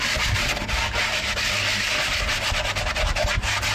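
Crumpled aluminium foil ball scrubbed hard over a cast iron griddle plate in rapid, even back-and-forth strokes, knocking off burnt-on bits.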